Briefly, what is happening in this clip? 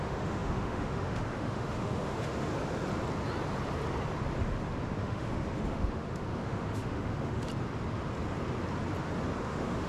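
Steady rush of a river's whitewater rapids pouring over granite ledges and rocks, with a few faint clicks.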